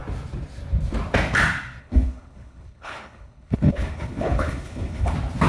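Irregular thuds and slaps of kicks and strikes landing on padded sparring gear, mixed with feet stamping and shuffling on a wooden floor; the loudest hit comes about one and a half seconds in.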